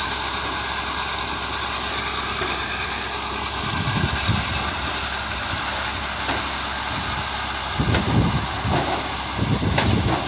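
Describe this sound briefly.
A locally built combine harvester running steadily, its engine and threshing machinery making a constant mechanical drone.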